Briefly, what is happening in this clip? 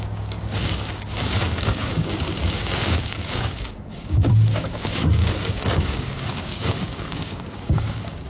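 Rustling and crinkling of a woven plastic sack of grass seed being handled and reached into.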